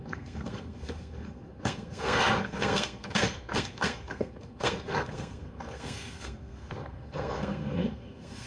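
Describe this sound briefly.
Hard plastic toy parts of a Tobot Agent Titan clicking, knocking and rattling as the toy's arms are moved and it is set down on a table. The clicks come irregularly, with brief rustling between them.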